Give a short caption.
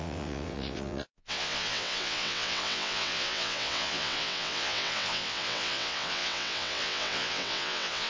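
Small waterfall splashing steadily onto mossy rocks.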